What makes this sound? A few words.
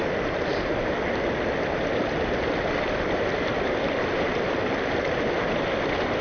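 creek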